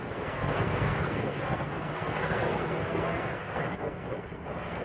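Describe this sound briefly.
Off-road vehicle's engine running as it drives a rough dirt trail, over the noise of the ride.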